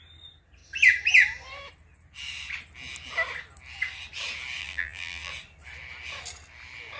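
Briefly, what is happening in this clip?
Indian ringneck and Alexandrine parrots calling.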